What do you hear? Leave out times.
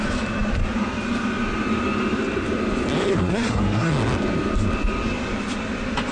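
Tent heater running with a steady hum, with a few scattered short knocks and rustles.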